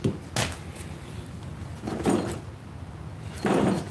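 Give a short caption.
Aerosol spray-paint cans hissing in spurts.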